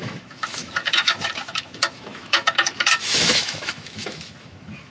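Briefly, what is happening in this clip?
Irregular light clicks, clinks and clatter of hand tools and parts being handled.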